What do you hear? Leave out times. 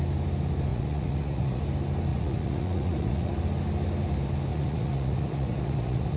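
Single-engine light aircraft's Rotax four-cylinder engine and propeller droning steadily, heard inside the cabin.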